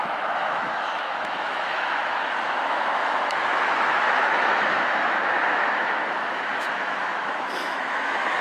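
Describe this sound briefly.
Road traffic passing on a busy multi-lane road.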